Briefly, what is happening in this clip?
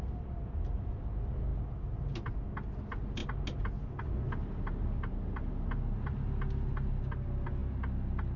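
Mercedes Actros 1851 truck's straight-six diesel and road noise droning steadily inside the cab at motorway speed. Over it.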